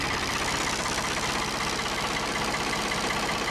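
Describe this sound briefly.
Ford 445C skip loader's engine idling steadily, just after a cold start.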